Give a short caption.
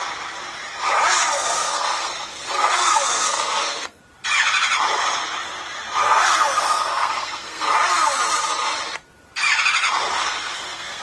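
Looping sound track of an augmented-reality coloring app, played through a smartphone's small speaker.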